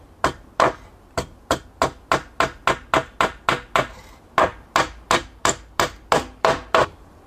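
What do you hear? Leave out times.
Hammer driving nails into timber.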